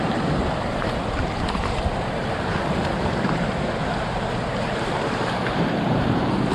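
Steady rushing of fast, choppy river water below a dam outflow, mixed with wind buffeting the microphone.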